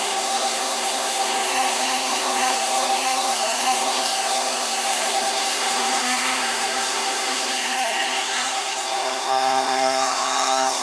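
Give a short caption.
Allis-Chalmers 410 garden tractor engine running steadily while driving its rear rototiller through soil. The pitch dips slightly now and then as the tiller takes load.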